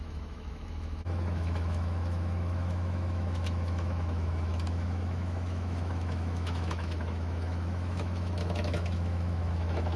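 Farm tractor's diesel engine running steadily close by, louder from about a second in, with scattered clicks and knocks as silage spoilage is loaded into a manure spreader.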